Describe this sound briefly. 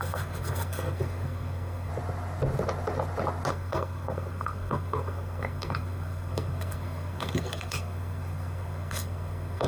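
Unpacking and opening a bottle of pen ink by hand: scattered clicks, taps and rustles of cardboard packaging, with the bottle and its cap set down on a desk, over a steady low hum.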